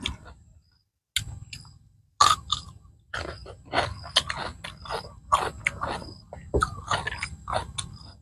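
A man chewing close to the microphone while eating raw shrimp with fresh cucumber: crisp crunches and wet chewing that come thick and fast after a short pause about one and a half seconds in.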